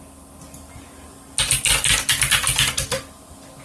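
Typing on a computer keyboard: a quick run of keystrokes lasting about a second and a half, starting a little over one and a half seconds in.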